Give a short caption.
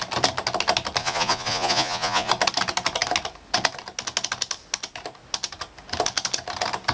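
Fast typing on a computer keyboard: a dense, continuous run of key clicks.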